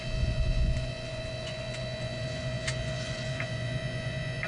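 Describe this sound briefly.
QuickJack portable electric-hydraulic lift's pump motor running with a steady whine as it raises a pickup truck.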